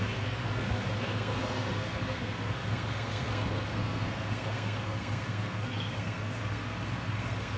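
Steady outdoor background noise with a constant low hum and a few faint, short high chirps.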